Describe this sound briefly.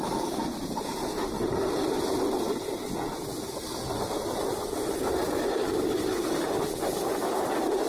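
Snowboard sliding and scraping over packed snow, a steady rushing hiss mixed with wind on the microphone.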